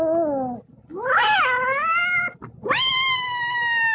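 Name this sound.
kitten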